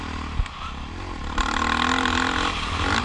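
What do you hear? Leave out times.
Motocross bike engine revving up and falling back again and again as it is ridden hard round a dirt track, with a steady rumble of wind on the microphone.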